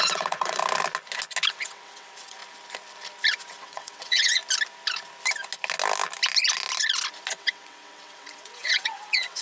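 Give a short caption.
Kitchen prep sounds from baking utensils in a metal cake pan and on a wooden cutting board: scattered scrapes, taps and short squeaks.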